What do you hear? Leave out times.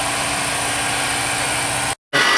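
Sigma drill, drive and rivet T-nut machinery running with a steady hum of several tones.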